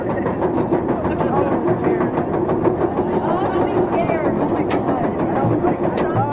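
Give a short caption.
Roller coaster train climbing its chain lift hill: a rapid, even clatter of clicks over a steady drone from the lift chain.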